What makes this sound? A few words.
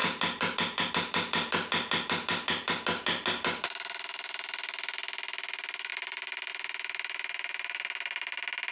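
engraving tool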